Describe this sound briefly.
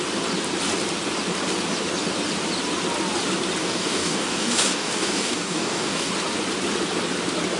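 Steady outdoor background hiss with a few brief bird chirps and occasional light clicks.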